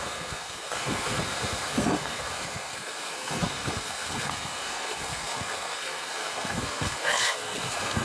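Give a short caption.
Wind buffeting the camera microphone, a steady rushing noise.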